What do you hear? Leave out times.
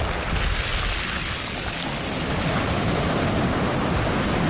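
Sea waves breaking and washing up a steep shingle beach of pebbles. The surf rises and falls in several slow surges as each wave comes in and drains back.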